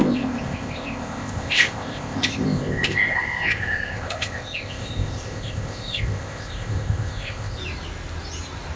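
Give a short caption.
Small birds chirping.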